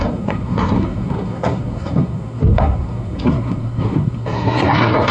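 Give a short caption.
Knocks, scrapes and clatter of metal chimney pipe being handled and fitted on a corrugated metal roof.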